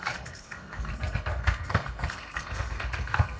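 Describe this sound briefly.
Typing on a computer keyboard: quick runs of keystroke clicks, with short pauses between the runs.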